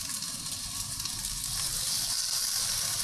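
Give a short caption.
Marinated tilapia fillets sizzling on aluminium foil over a preheated grill.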